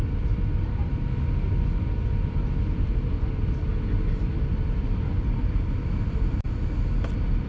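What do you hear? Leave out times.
Airbus A350-900's Rolls-Royce Trent XWB engines running at idle, heard inside the cabin: a steady low rumble with a faint steady whine on top.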